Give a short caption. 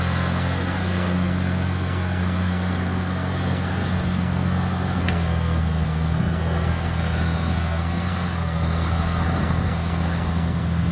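Heavy diesel engines of a Komatsu PC350LC excavator and a Volvo A25 articulated dump truck running steadily while the excavator digs and loads the truck.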